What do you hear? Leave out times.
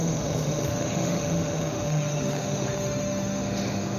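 A steady low hum made of a few unchanging tones, over a light background hiss.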